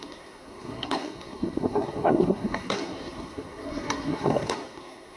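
Fireworks bursting overhead: three loud bangs about two seconds apart, with fainter pops between them.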